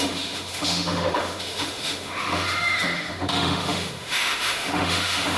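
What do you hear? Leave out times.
Hands working plastic fittings under a toilet flush tank: a run of short plastic knocks and scrapes.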